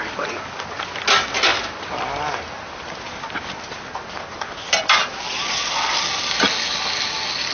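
Low outdoor background: faint voices in the distance, a few sharp clicks, and a steady hiss that comes up about five seconds in.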